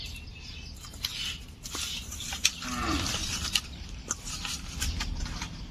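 Raw rui fish pieces being mixed and rubbed by hand with turmeric and salt: wet squishing with irregular small clicks, louder about halfway through.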